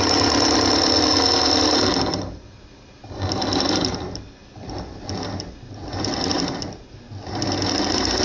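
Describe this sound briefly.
Antique Western Electric sewing machine running under its electric motor, with a steady high whine.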